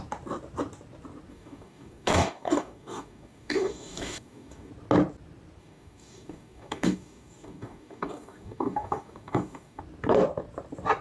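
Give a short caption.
Irregular clicks, taps and light knocks of small plastic toy-kitchen pieces being handled, with little doors opened and closed and parts set down, a few knocks louder than the rest.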